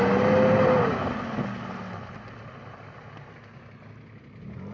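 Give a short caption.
Mitsubishi Pajero's 3.5 V6 petrol engine revving unevenly as the SUV slithers round in mud, its pitch wavering up and down.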